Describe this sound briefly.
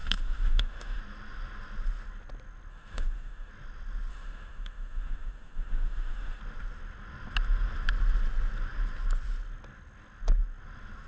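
Downhill mountain bike descending a wet dirt trail: wind buffets the microphone in heavy low rumbles that rise and fall, over a steady rush of tyres on dirt.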